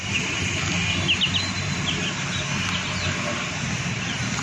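A few short, high bird chirps, the densest cluster about a second in, over a steady low rumble.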